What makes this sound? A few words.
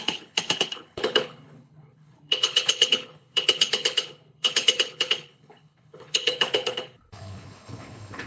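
chisel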